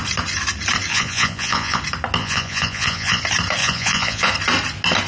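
Metal spoon stirring and scraping in a small stainless-steel bowl, mixing crushed powder blush with glycerin: many quick, irregular clinks, with a few louder knocks near the end.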